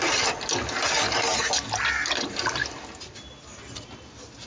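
A spoon stirring shell pasta in a stainless steel pot of water, with clicks of the spoon against the pot and water sloshing. The sounds die down about three seconds in, leaving faint water noise.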